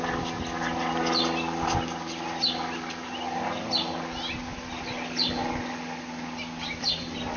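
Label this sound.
bird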